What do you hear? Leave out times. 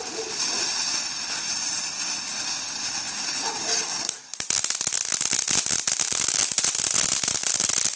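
Boomer Fireworks ground fountain burning with a steady rushing hiss of sparks.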